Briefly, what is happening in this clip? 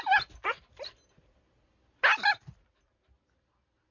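Husky puppy giving short, high-pitched yips and whines.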